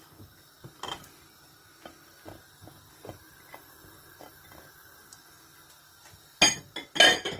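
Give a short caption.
Kitchen cookware and utensils clinking and knocking.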